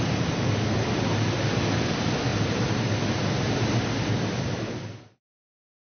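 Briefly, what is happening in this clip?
Steady drone of large air-handling units and blowers in a machine room.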